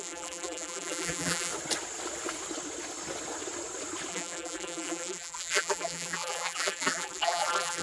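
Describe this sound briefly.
A steady high-pitched insect drone with scattered sharp knocks and clicks.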